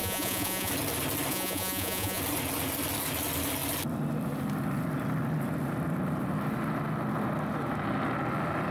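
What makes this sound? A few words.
race boat engine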